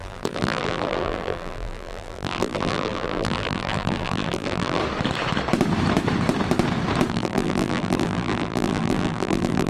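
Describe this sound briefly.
Fireworks display: a few scattered bangs.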